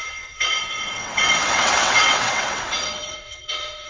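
Toy Union Pacific steam locomotive running on its track, its sound system ringing a bell, with a louder hissing rush about halfway through.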